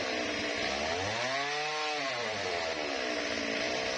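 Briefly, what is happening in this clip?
Two-stroke chainsaw cutting into a trembesi (rain tree) log, its engine speed rising and falling over and over.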